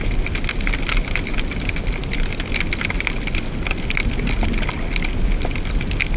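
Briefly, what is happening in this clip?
Underwater ambience heard through a camera's waterproof housing: a faint steady hiss full of small, scattered crackling clicks.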